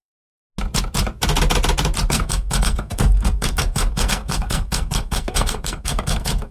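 Typewriter keys clattering in a fast, uneven run, with a bell ding right at the end, as at a typewriter's carriage return.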